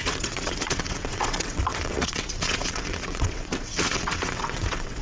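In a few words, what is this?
gym chalk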